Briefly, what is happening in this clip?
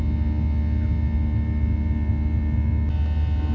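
Steady jet-engine drone and airflow noise inside the cabin of a Boeing 737-700 climbing out, heard from a window seat beside its CFM56-7B turbofan.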